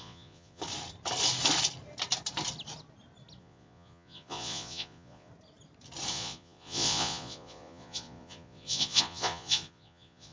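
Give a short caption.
Dry red clay lumps crumbled in the hand and sifted through the fingers onto a pile of clay crumbs.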